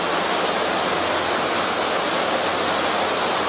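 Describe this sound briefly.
A steady high-pitched alarm tone sounds.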